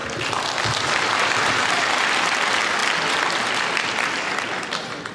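An audience applauding in a hall, the clapping swelling in the first second, holding steady, then fading near the end.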